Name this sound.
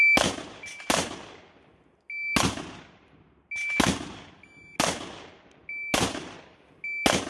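gunfire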